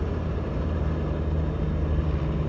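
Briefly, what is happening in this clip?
Vintage trucks running at cruising speed on a highway: a steady low engine and exhaust drone with tyre and wind noise. The sound changes abruptly several times as one truck's shot gives way to another's.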